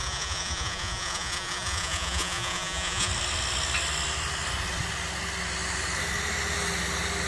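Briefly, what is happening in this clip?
Kubota tractor's diesel engine running steadily under load while plowing a dry field, growing steadily louder as the tractor comes closer.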